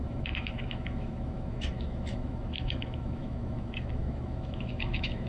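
Small clicks and light taps of Tillotson HR76A carburetor parts handled in the fingers as the pump cover, gasket and screws are fitted together, coming in several short clusters over a low steady hum.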